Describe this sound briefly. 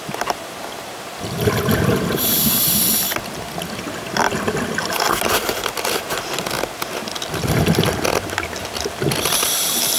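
Diver's scuba breathing underwater: three or four long bursts of exhaled bubbles rumbling out, with a high hiss from the regulator, over scattered small clicks and crackles.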